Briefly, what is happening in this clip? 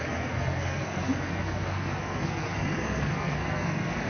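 Muddy floodwater rushing down a street.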